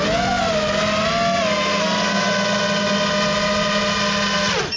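An FPV quadcopter's four 2306 1700Kv brushless motors whining steadily, the pitch wavering gently with throttle. About five seconds in the pitch falls sharply and the whine cuts off as the motors spin down and stop.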